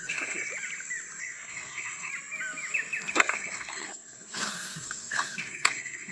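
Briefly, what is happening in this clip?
Birds singing repeated phrases of quick notes that fall in pitch, over a steady high-pitched insect drone, with scattered faint clicks.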